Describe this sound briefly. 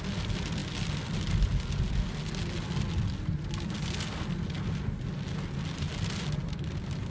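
Rain falling on a car's windscreen and body, heard from inside the cabin over a steady low rumble of the moving car on the wet road.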